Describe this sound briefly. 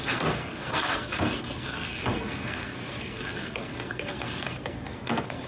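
Scattered light clicks and knocks from a cardboard Pringles can being handled at the table, over a low steady hum.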